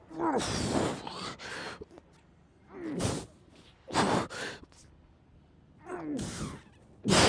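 A man's forceful breaths with each pike press-up: about five loud exhalations a second or so apart. Several carry a short voiced groan that falls in pitch, from the strain of the exercise.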